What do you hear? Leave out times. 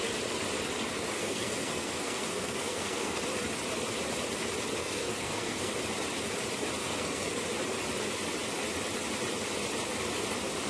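Fast-flowing irrigation channel water rushing over small rapids, a steady, unbroken rush.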